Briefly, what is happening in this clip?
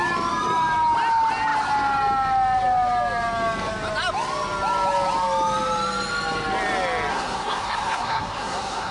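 Siren-like sliding tones.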